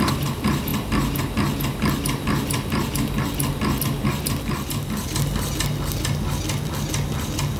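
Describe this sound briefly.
Homemade gamma Stirling engine running slowly, with a steady rapid clicking over a low hum, a sound like an old engine.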